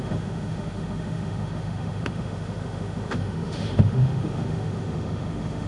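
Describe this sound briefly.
Car engine idling, heard from inside the cabin, a steady low rumble with a few scattered sharp clicks.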